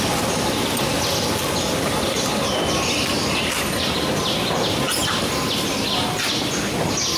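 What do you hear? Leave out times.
Outdoor forest ambience: a steady background hiss with scattered short, high bird chirps and a few faint clicks.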